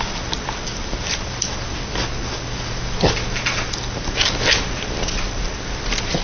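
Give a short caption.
Papillon dog nosing and mouthing at a laptop screen: scattered soft taps and clicks.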